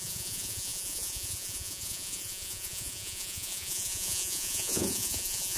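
Shredded cabbage sizzling steadily in a pan of hot fat with fried onion and chile, a little louder from about three and a half seconds in. Near the end a wooden spoon goes in, with two brief knocks against the pan.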